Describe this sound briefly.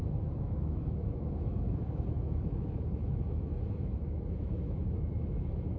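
Steady low rumble of a car driving at highway speed, heard from inside the cabin: tyre, wind and engine noise.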